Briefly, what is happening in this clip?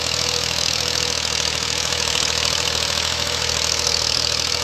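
Massey Ferguson 240 tractor's three-cylinder diesel engine running steadily under load as it pulls a cultivator through tilled soil.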